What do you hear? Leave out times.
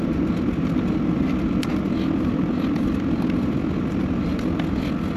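A steady low hum, with a few faint small clicks from wires being worked into a plastic junction box.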